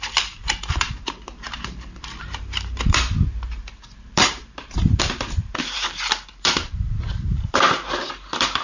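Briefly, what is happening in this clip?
Plastic DVD cases handled on a wooden table: an irregular run of sharp clicks and clacks as cases are moved and set down.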